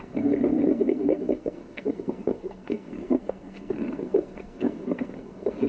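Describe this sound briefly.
Hog call of boars courting a sow in heat: bouts of grunting and breeding growls with many sharp lip-smacking clicks.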